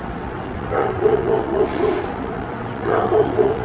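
Two short series of animal calls about two seconds apart, each a few quick pitched calls, over steady outdoor background noise.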